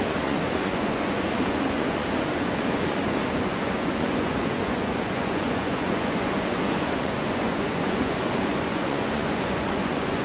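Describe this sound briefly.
Steady rush of Niagara's falling and rushing water, an even, unbroken noise.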